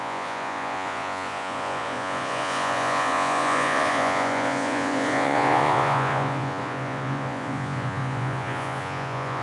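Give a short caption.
A UPS delivery truck driving past on the road beside the track.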